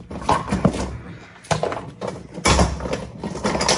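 Mussels dropped by hand into a stainless steel stockpot, their shells knocking and clacking against the metal and each other in several separate knocks, the loudest about two and a half seconds in.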